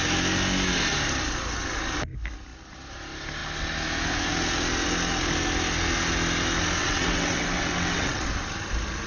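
Motorcycle engine running at low, steady revs as the bike is ridden slowly up a muddy dirt track, with a steady hiss behind it. The sound cuts out for a moment about two seconds in.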